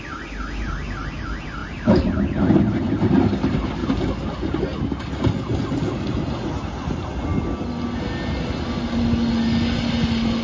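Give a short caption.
Volvo L120H wheel loader's diesel engine working under load as its bucket is driven into a crushed-stone stockpile.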